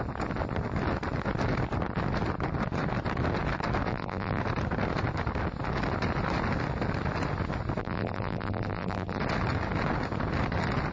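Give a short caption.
Steady rush of wind on the microphone over the running noise of a moving diesel-hauled passenger train.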